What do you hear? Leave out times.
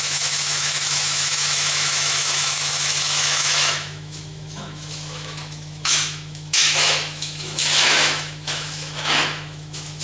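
Shielded metal arc (stick) welding: the arc of a cellulosic 6010/8010-type electrode crackles and hisses steadily as it runs a downhill pass on 4-inch, 0.188-wall carbon steel pipe, with a steady low hum underneath.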